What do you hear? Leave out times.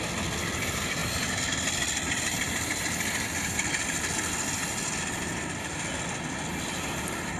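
ALCo RSD-16 diesel-electric locomotive with its 16-cylinder ALCo 251 engine, hauling an empty coal train and growing louder as it approaches.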